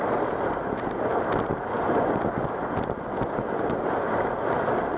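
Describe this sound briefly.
Steady rushing wind noise on the microphone of a camera riding on a moving bicycle, with tyres rolling on asphalt. A few sharp knocks come through.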